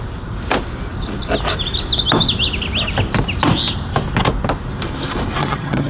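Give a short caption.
Plastic door-sill scuff plate being pulled up, its snap clips popping loose one after another in irregular sharp clicks and snaps, with handling rattles of the plastic trim.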